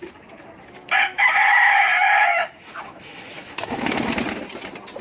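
A rooster crows once, a loud held call lasting about a second and a half. About a second later, a pigeon flaps its wings as it takes off.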